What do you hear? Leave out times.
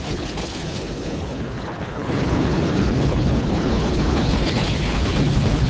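Rocket engines igniting on the launch pad: a faint hiss.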